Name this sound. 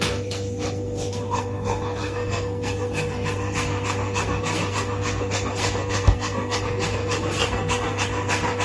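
dog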